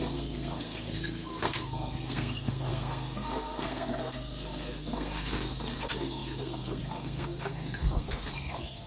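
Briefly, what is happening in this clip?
Steady, high-pitched insect chorus of crickets, with a few scattered light clicks and knocks of split bamboo strips as they are bent and woven into a cylindrical fish trap.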